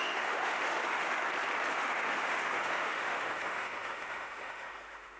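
An audience applauding, a dense steady clapping that dies away over the last couple of seconds.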